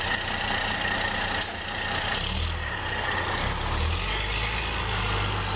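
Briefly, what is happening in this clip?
Fire engine pulling away and driving off, its engine rumble building as it goes.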